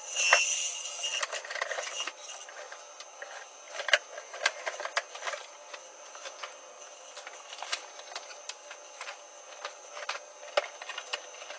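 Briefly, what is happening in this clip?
Wood lathe spinning a maple and purpleheart ornament while a hand-held turning tool cuts it: dense scraping and ticking of the tool and flying shavings over a thin steady high whine.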